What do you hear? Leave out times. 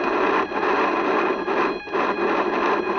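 Small electric motor's harsh buzz with a steady high whine, as from a model boat carrying a camera at water level.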